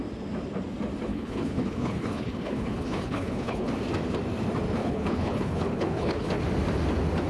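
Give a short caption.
Train running past, its wheels clicking over the rail joints and growing louder.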